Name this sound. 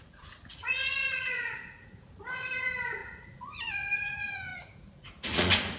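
cat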